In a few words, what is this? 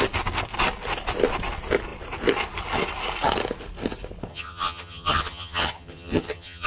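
ice chewing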